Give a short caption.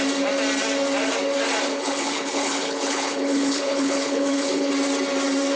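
A small electric motor running with a steady hum.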